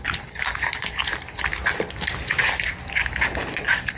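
Bull Terrier puppies, about four and a half weeks old, eating a soft, wet mush from stainless steel bowls: faint, irregular smacks and licks.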